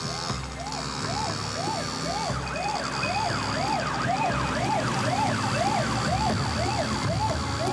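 Fire engine siren wailing up and down about twice a second and growing louder, with more siren wails higher up joining about two and a half seconds in. A low vehicle rumble runs beneath.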